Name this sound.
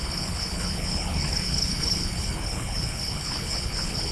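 cricket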